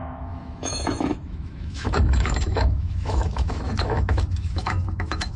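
Irregular metal clicks and knocks as a drive shaft yoke and its bolts are worked loose by hand from a gearbox's companion flange, with a power tool winding down at the very start.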